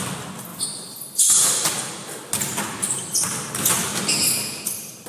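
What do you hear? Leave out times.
A basketball thudding again and again on a gym floor and off the rim and backboard during shooting drills, echoing in the hall.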